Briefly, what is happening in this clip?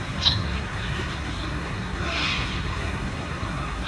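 Wild birds calling intermittently.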